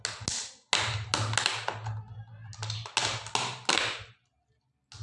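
Thin clear plastic lid of a takeout food tray crackling and crinkling as it is pried off, in a run of bursts with a short pause, then again near the end.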